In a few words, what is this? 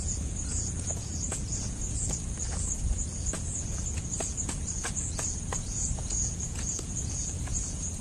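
hoe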